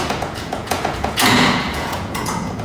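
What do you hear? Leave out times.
Clicks and knocks of ceiling fan parts being handled and fitted by hand.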